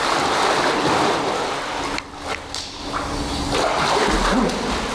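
Water splashing and churning as a swimmer does front crawl (freestyle) across a swimming pool, arms striking the surface, with a brief lull about two seconds in.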